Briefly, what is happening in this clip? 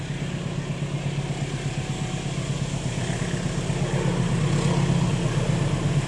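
Diesel locomotive hauling a fuel tank train on approach, its engine drone growing steadily louder as it nears.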